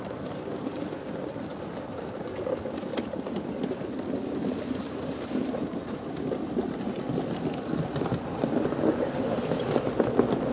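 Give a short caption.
Gauge 1 live-steam model locomotive and its coaches running along garden track.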